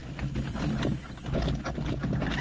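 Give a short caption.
Mountain bike riding fast over a rocky forest trail: a constant low rumble of wind on the helmet camera's microphone, with the bike rattling and clattering as the tyres hit stones.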